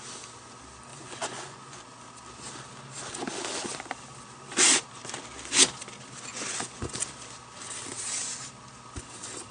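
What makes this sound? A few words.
glove lace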